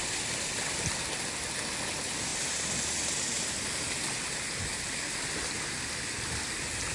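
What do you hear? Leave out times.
Steady rush of water noise from a child kicking and stroking backstroke through a swimming pool.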